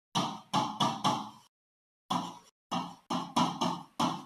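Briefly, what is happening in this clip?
Stylus knocking on a touchscreen board while handwriting.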